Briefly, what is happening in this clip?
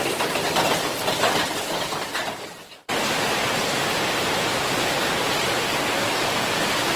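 A rain shower falling on a paved alley: a dense patter of drops and splashes over a steady hiss.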